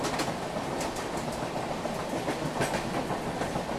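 Mandovi Express passenger train running along the track: a steady rush of wheels on rail with irregular clacks over rail joints, heard from the open doorway, while a second train passes close alongside on the next track.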